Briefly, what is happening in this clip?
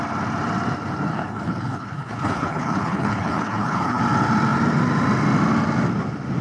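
Royal Enfield Continental GT 650's parallel-twin engine running as the motorcycle rides along at town speed.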